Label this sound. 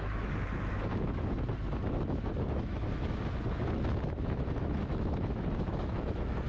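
motorcycle engine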